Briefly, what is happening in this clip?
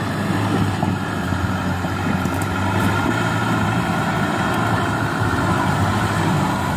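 Kubota M6040 tractor's diesel engine running steadily as it pushes soil with its front blade.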